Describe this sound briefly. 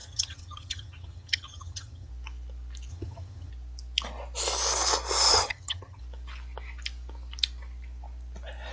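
A person eating instant cup noodles close to the microphone.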